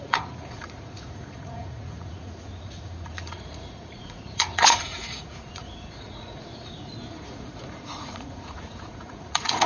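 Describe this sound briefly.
Metal clicks and knocks from handling a Salut medium-format camera body while it is stripped and its winding knob worked.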